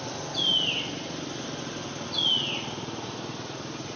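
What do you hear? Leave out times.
Outdoor ambience with a steady low background rumble.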